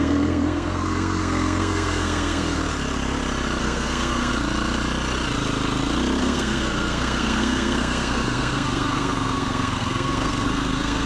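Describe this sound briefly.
Dirt bike engine running under way, its note rising and falling with the throttle.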